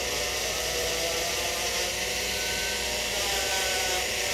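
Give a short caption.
Straight dental handpiece spinning a cloth rag wheel against a gold bridge to buff off excess polishing rouge as the final finishing step: a steady motor whine whose pitch wavers slightly as the wheel is pressed and eased, over a constant hiss.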